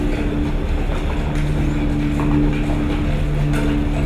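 A motor running with a steady low hum over a low rumble.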